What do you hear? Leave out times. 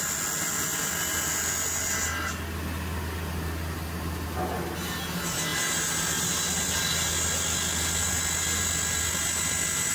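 Woodmaster WM-1325RS CNC router's circular saw blade running and cutting through a board.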